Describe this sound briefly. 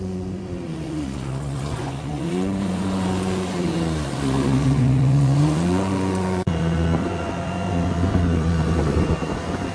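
Kawasaki Jetmate mini jet boat's two-stroke engine running under way.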